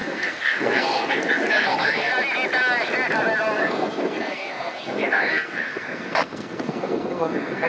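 Indistinct voices of people talking, with a single sharp click about six seconds in.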